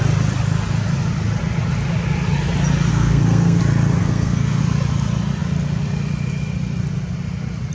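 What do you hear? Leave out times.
A motor running.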